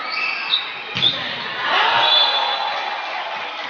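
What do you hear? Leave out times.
A volleyball being struck several times during a rally in a large, echoing sports hall, over a continuous babble of spectators' voices.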